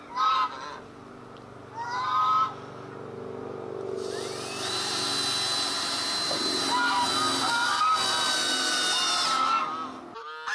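Geese honking twice, then a cordless drill runs for several seconds: its whine rises as it spins up and holds steady and high. More goose honks sound over the drill.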